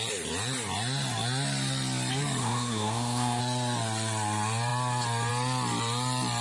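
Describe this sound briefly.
Small chainsaw engine running hard and cutting into a pulai tree trunk.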